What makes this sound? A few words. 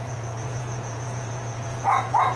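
insect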